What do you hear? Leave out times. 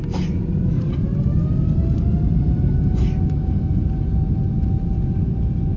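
Jet airliner's turbofan engines heard from inside the cabin, spooling up for the takeoff roll.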